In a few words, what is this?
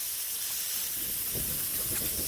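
water hose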